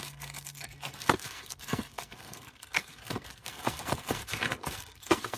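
Cabin air filter being pulled out of its slot behind the glove box: the filter scraping and crinkling against its housing, in a run of short, irregular rustles and clicks.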